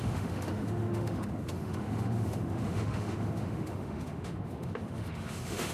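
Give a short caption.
Low rumble inside the back of a moving van, with frequent small clicks and rattles.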